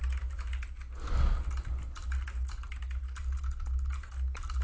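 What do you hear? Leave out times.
Typing on a computer keyboard: quick, irregular key clicks as code is entered and edited, over a steady low hum.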